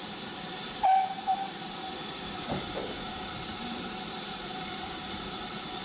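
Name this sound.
steam train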